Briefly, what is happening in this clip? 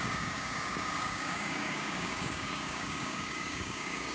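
Portable gas generator running steadily beside an inflated water slide, with the slide's blower kept going: an even engine drone with a thin steady whine.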